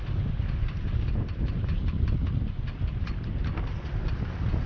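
Wind buffeting the microphone of a small sailboat under way, over water rushing and slapping along the hull with irregular short splashes.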